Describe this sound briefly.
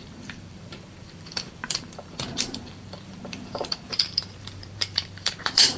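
Small plastic-and-metal clicks and taps as a bicycle brake lever is reassembled by hand and its pivot axle fitted back in. The clicks come in scattered clusters.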